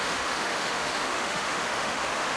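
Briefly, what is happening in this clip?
Steady rushing of a shallow, rippling river flowing over stones.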